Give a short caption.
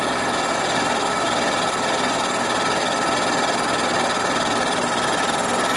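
Kearney & Trecker horizontal milling machine face milling cast iron with a 3.5-inch high-speed steel shell mill on a 0.100-inch-deep roughing cut. The cutter's teeth chip steadily through the metal over the running machine, a constant grinding cutting noise.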